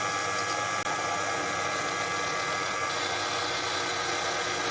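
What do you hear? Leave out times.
Proxxon PD 250/e mini lathe running while turning down silver steel stock, its motor and spindle giving a steady whine of several tones.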